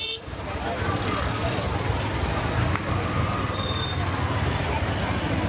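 Roadside traffic noise: a steady rumble of passing motor vehicles, including three-wheeler auto-rickshaws and motorcycles, under the chatter of a crowd. A short horn toot sounds right at the start.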